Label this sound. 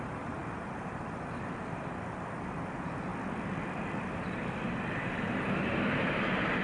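train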